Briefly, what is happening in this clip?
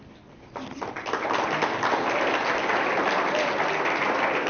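Audience applauding.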